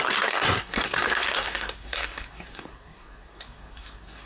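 Plastic parts bag crinkling and rustling as it is handled and checked for parts. The crinkling is dense for about the first two seconds, then thins to a few light ticks and dies away.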